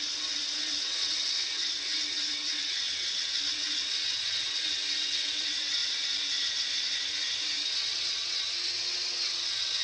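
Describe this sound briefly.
Harbor Freight Warrior angle grinder with a 36-grit sanding disc running steadily against welds on a steel truck frame, grinding them smooth.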